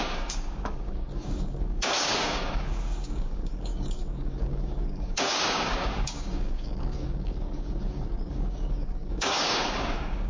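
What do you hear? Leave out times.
HK Mark 23 .45 ACP pistol fired on an indoor range.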